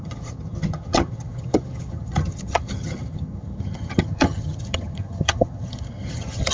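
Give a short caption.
Irregular sharp plastic clicks and light rattles as a brake pad wear sensor's wire and connector are handled and pushed into their plastic holder.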